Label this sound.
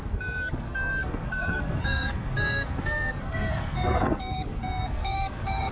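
variometer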